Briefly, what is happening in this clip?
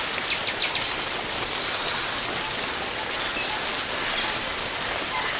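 Steady rush of a waterfall.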